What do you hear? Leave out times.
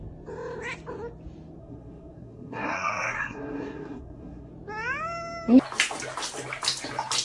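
Domestic cat meowing, about seven short calls that rise and fall in pitch.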